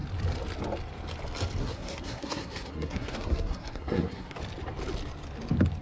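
Scattered crackles and small knocks from hands unhooking a speckled trout and handling the line close to the microphone, over a steady low rumble, with a couple of duller thumps near the end.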